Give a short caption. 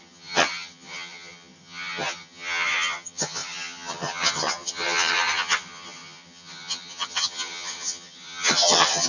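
Packaging being worked open by hand without scissors.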